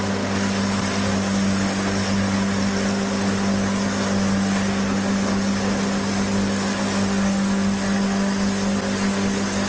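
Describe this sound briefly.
Woodlandia LL-41.600 log lathe rounding a raw bark log into a dowel. Its electric milling motor runs steadily with a low hum while the cutter chips away the wood as the carriage travels along the log.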